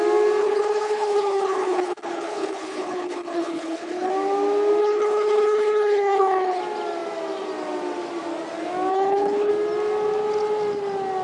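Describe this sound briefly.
Civil-defence siren wailing.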